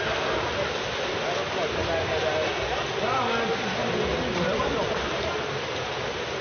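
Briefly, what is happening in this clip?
Voices calling out and chatting over the splashing of water polo players swimming and contesting the ball in an indoor pool.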